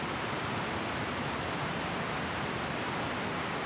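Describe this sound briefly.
Water pouring through a river dam, a loud, steady rush that does not change.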